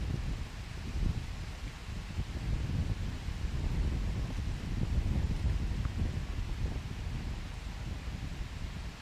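Wind buffeting the microphone: an uneven low rumble that swells after the start, is strongest in the middle and eases near the end.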